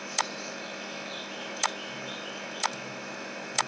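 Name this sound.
computer mouse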